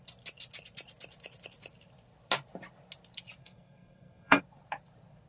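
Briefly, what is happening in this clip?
Light clicks and taps of hands working a fountain pen and ink tools over paper on a wooden table while spattering ink.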